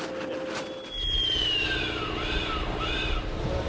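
Dockside sound of a motor or pump running with a low rumble that grows louder about a second in, over water gushing from a suction hose. A high falling squeal sounds about a second in, followed by a few short squawking calls.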